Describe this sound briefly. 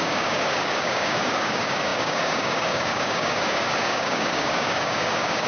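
A waterfall cascading over tiered rock ledges, with a steady, even rush of falling water.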